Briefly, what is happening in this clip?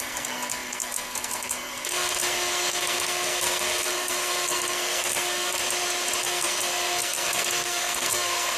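Electric hand mixer whipping cream.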